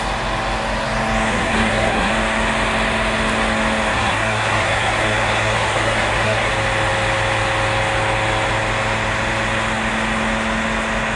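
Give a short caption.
Aerial platform fire truck running steadily while its hydraulic boom and basket move, a constant mechanical drone with several held tones over a low hum.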